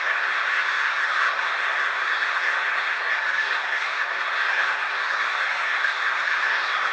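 Steady, rattly, tinny diesel-engine idle from a stationary N-scale FP9 locomotive model's onboard sound speaker, with almost no bass.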